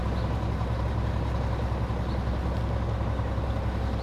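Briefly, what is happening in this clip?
Mack MR rear loader garbage truck idling while stopped.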